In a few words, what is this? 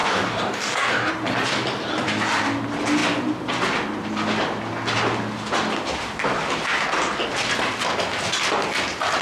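footsteps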